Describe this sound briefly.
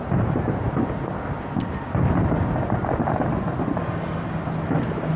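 Fireworks display: aerial shells booming.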